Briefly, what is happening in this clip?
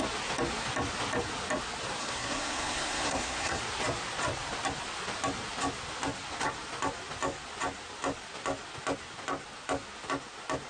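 Even, rapid tapping.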